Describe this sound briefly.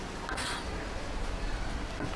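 Knife chopping cooked pork on a cutting board: about five separate chops at uneven intervals, two of them much louder than the rest.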